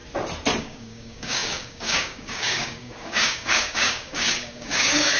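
Rough scraping or rubbing strokes, irregular at about two a second, with one longer stroke near the end.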